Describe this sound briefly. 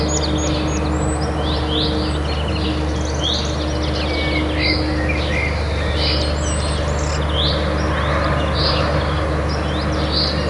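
Several songbirds chirping and singing in the background, a dense run of short, quick notes, over a steady low hum.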